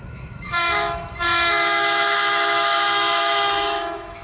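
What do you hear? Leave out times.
Commuter train locomotive sounding its multi-note air horn in four blasts, long, long, very short, long, the standard warning pattern for a grade crossing, as it approaches the station.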